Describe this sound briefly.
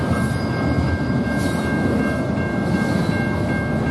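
BNSF freight train rolling past, cars and wheels rumbling steadily on the rails, with a steady high-pitched ring held over the rumble.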